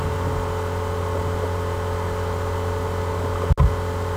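Steady low electrical hum and hiss from the recording chain with no speech. There is a brief audio dropout and a soft low bump about three and a half seconds in, at an edit.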